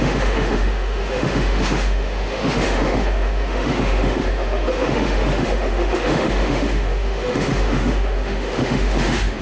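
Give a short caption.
JR Freight EH500 electric locomotive approaching and passing at speed with a long container freight train.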